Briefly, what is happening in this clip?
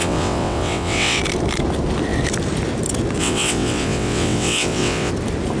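Scissors snipping the brittle spines off a long-spined sea urchin.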